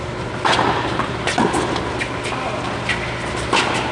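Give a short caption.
Tennis ball being hit by racquets and bouncing on the court in a doubles rally: a few sharp pops that echo in the enclosed indoor court, over a steady low hum.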